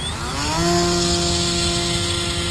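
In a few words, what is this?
model airplane motor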